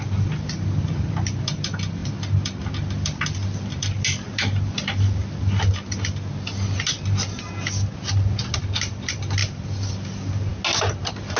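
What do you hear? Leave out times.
Hand screwdriver driving screws into a wooden cot frame: a run of small irregular clicks and scrapes as the screws are turned.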